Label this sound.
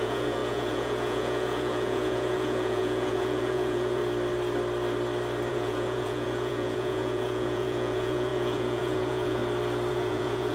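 electric hoist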